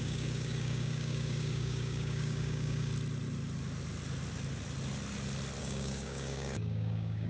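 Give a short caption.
Small single-engine propeller aircraft's piston engine running.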